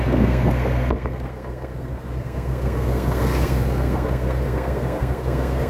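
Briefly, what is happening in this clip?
Steady engine drone and road noise inside a moving road vehicle.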